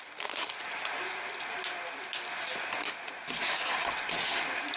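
Paper spice packet crinkling as seasoning is shaken out of it, with scattered light clicks. From about three and a half seconds in, hands squish and toss raw seasoned chicken wings in a plastic bowl.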